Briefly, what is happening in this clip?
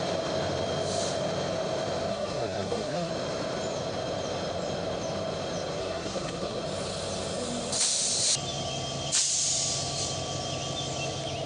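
Passenger train running into a station, heard from inside the carriage: a steady rumble of wheels and carriage that eases as the train slows.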